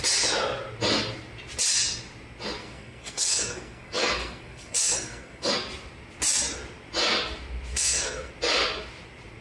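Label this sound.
breathing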